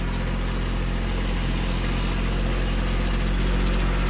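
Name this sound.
tractor engine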